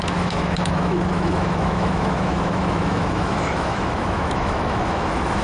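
A few light metal clicks from an Allen key and handle bolts being handled while the pole saw's loop handle is fitted, over a steady low hum that fades about three and a half seconds in.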